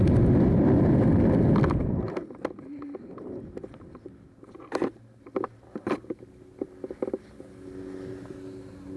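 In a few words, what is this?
wind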